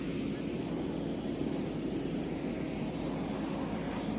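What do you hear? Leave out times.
Diesel engine of a JCB backhoe loader running while it digs, steady and low-pitched.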